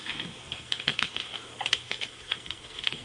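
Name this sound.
dog paws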